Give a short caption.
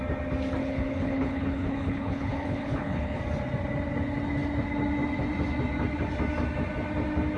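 Class 319 electric train heard from inside its motor coach: the whine of the DC traction motors rises slowly as the train picks up speed over a steady rumble of wheels on track.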